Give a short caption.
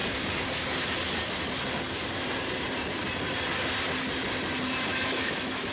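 Norfolk Southern coal train's steel-wheeled hopper cars rolling past close by: a steady, loud rumble and rattle of wheels on the rails, with a steady low tone running underneath.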